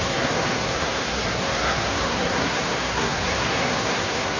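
Steady rush of running water from the fountains and water features of an indoor water park pool, with faint voices in the background.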